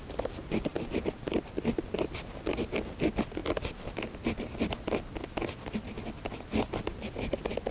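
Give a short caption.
A 0.5 mm bullet-tip pen writing on paper: a steady run of quick, scratchy pen strokes and taps.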